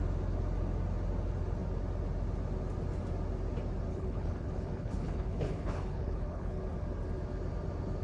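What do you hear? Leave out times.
Scania N230UD double-decker bus's diesel engine and road noise heard from inside the upper deck on the move: a steady low drone with occasional clicks and rattles.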